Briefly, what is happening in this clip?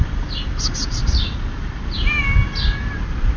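Small birds chirping.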